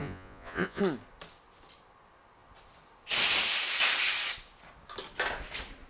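A short, loud spray blast of about a second, hissing, used to clean dirt off the RAM chip and board before soldering.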